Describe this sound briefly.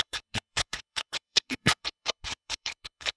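Gunfire in a battle.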